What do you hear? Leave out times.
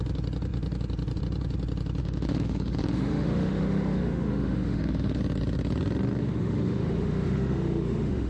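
ATV engine running steadily.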